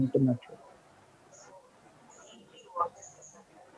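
A man's speech breaks off, then a quiet pause holds a few faint, short, high bird chirps and one brief faint sound about three seconds in.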